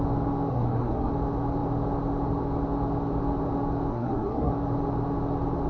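Steady background hum of the room and recording setup, with a few faint fixed tones running under it. Nothing else happens.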